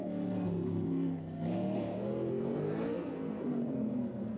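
Car engine revving, its pitch climbing and dropping a couple of times around the middle, over a steady low engine note.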